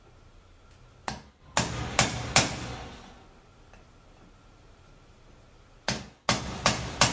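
Metal-on-metal hammer blows: a camp axe struck against a small metal rod held to a small aluminum cooking pot, cold-forging the metal to seal pinholes in it. Two runs of four quick blows, each ringing briefly, the first starting about half a second in and the second about five and a half seconds in.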